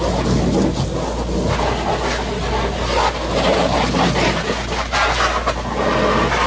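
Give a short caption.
Garden hose spray nozzle jetting water against an inflatable vinyl pool, the spray noise swelling and fading as the jet moves over the plastic.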